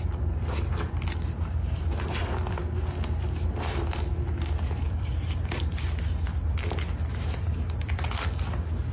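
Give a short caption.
Hands crushing and crumbling blocks of gym chalk in a heap of loose chalk powder: many small crunches and crackles, with longer gritty rustling stretches as handfuls are squeezed and rubbed apart. A steady low hum runs underneath.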